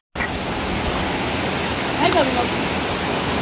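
Steady rushing noise of a waterfall, cutting in abruptly about half a second in after a short click and a moment of silence. A brief voice sound breaks through it midway.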